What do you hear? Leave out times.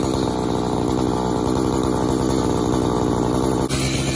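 Echo CS-590 two-stroke chainsaw at full throttle cutting through a log.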